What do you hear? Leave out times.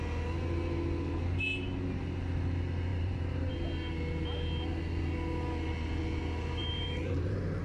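Heavy diesel engines of a Caterpillar excavator and a loaded dump truck running steadily under load as the excavator's bucket shoves the stuck truck.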